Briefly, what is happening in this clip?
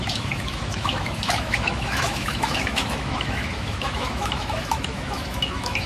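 Raw pork belly being washed by hand in a stainless steel bowl of water: small irregular splashes, with water dripping and trickling off the meat as it is lifted out.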